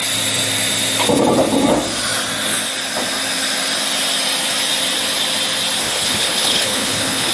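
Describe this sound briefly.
Makino A71 horizontal machining center running with a steady hum and a high-pitched whine while its automatic pallet changer swaps and indexes the 20-inch pallets.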